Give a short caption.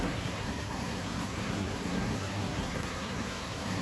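Motorboat engine running at a steady, loud drone under load while towing a tube, over the rush of wind and churning wake water.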